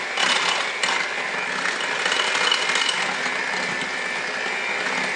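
Cuisinart electric hand mixer running steadily, its beaters whirring through thick cake batter as the flour and milk are mixed in.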